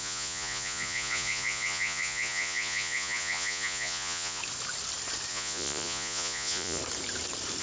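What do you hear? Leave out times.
Water trickling and splashing steadily from a small paludarium waterfall.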